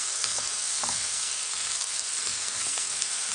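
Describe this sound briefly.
Chopped onions sizzling in butter in a nonstick frying pan while a wooden spoon stirs and scrapes them.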